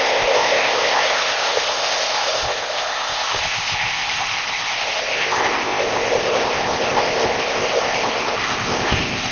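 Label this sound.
stream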